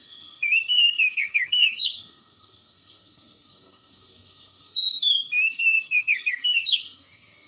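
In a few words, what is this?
magpie-robin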